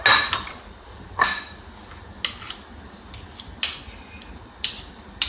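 Metal fork clicking and scraping against plastic bowls while scooping out soft cream cheese: about ten short, sharp clicks at uneven intervals.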